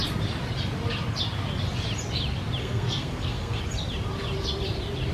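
Small birds chirping over and over, short high falling chirps two or three times a second, over a steady low rumble.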